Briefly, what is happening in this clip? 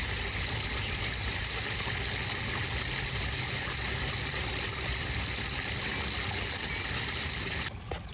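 Water trickling and splashing steadily over rocks from a small garden-pond waterfall.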